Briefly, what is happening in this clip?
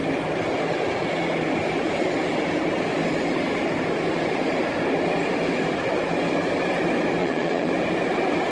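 A diesel-hauled freight train of tank wagons rolling steadily past.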